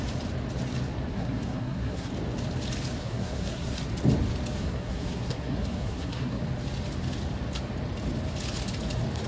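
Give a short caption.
A Meitetsu electric train running on the Nagoya Main Line, heard from inside the front car: a steady low rumble of wheels on rail, with a few brief knocks.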